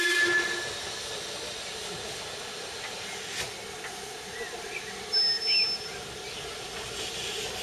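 Steam locomotive whistle blast that cuts off under a second in, followed by a steady hiss of steam as the engine moves slowly along.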